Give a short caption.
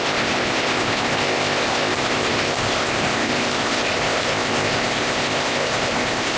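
Heavy rain pouring steadily on roofs and leaves, with runoff streaming off the roof edge.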